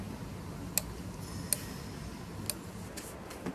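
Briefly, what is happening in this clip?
Wall toggle light switches being flipped, giving a few sharp, separate clicks spaced irregularly over a low steady hum.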